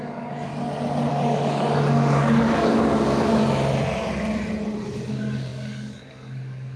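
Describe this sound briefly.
Road traffic passing one vehicle at a time.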